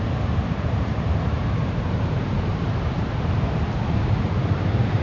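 Steady rush of a waterfall and fast river water, an even noise with no pauses or distinct events.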